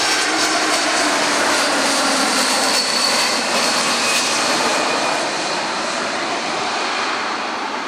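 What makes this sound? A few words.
jet airliner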